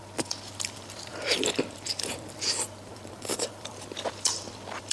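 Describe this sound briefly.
Close-up eating of braised duck head: chewing with irregular sharp crunches and clicks as the skin, cartilage and small bones are bitten.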